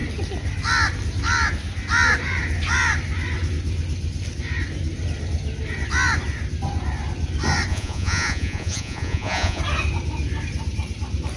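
Short animal calls, repeated in runs of about two a second, over a steady low hum.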